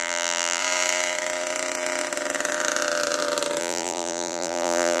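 A motor engine running steadily, a continuous hum that dips slightly in pitch near the end.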